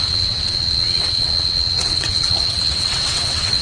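Insects droning in the trees, a steady high-pitched single tone, over a constant low rumble, with a few faint clicks.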